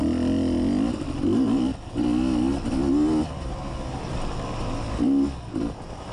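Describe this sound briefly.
2015 Beta 250RR two-stroke enduro bike engine under hard riding.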